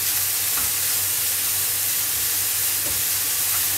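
Minced chicken breast frying in a pan over high heat, a steady sizzling hiss.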